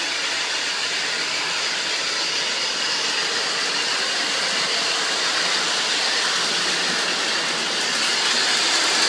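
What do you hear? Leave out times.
Bachmann Big Haulers large-scale toy train running along its track: a steady whir of the electric motor with the wheels rolling on the rails.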